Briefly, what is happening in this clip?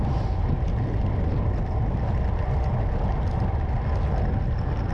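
Wind rushing over the microphone of a camera on a moving road bike, together with the bike's tyres rolling on tarmac: a steady, loud rush.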